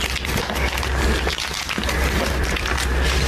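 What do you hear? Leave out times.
Crab and shrimp shells crunching and cracking in close-up eating, a dense run of irregular cracks and clicks over a steady low hum.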